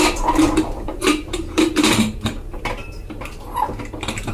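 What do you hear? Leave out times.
Aluminium pressure cooker being closed: its lid and handles clink and scrape as the lid is locked shut.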